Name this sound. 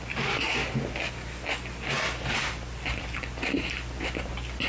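chewing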